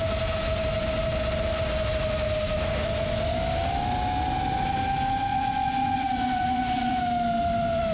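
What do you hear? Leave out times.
FPV quadcopter's brushless motors and three-blade 4-inch propellers whining in flight, the pitch rising and falling with the throttle, over a low rushing noise.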